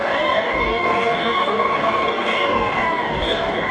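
A long, high-pitched cry from one voice, held for about three seconds, over the steady murmur of a large crowd.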